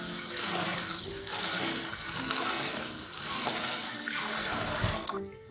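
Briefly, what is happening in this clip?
Tap water running into a stainless steel colander of rice in a sink.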